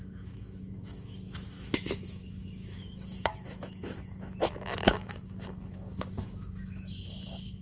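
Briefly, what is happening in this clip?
Handling noise of a camera being set up and fastened in place: a few scattered clicks and knocks.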